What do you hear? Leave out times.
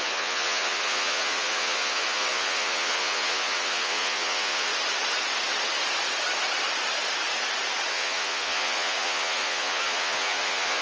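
Whitewater of a river rapid rushing: a steady, even hiss with little bass, which starts and cuts off abruptly.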